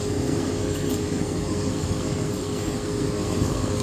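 A steady mechanical hum with a faint high whine and an even hiss, holding level with no distinct events.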